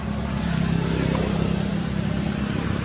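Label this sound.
vehicle engine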